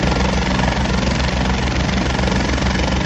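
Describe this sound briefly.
A turbine helicopter running on the ground with its rotor turning, a steady loud whine and rotor noise.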